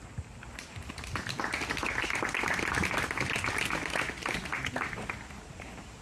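Audience applauding: a short round of clapping that starts about a second in, swells, and dies away before the end.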